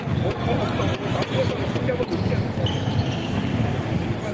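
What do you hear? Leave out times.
Live basketball game on a hardwood court in a large indoor sports hall: the ball bouncing as it is dribbled, sneakers squeaking in short high chirps, and a steady background of players and bench calling out and chattering.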